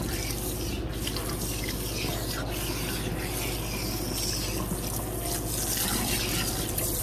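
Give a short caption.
Water from a salon shampoo-bowl spray hose running steadily over hair and splashing into the basin as relaxer is rinsed out.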